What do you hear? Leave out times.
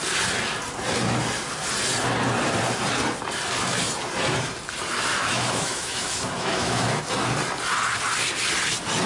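Repeated rubbing and scraping strokes as raw pork for culatello is worked by hand.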